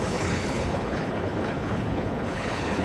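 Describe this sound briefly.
Freight train rolling across a steel bridge: a steady rumble of the cars.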